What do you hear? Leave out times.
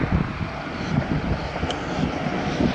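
Steady rumble and hiss of traffic on a busy highway, with uneven low buffeting underneath.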